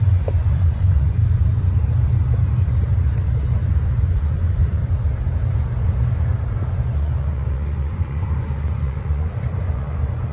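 Low rumble of wind buffeting the microphone, mixed with the drone of a small propeller plane flying away, slowly growing fainter.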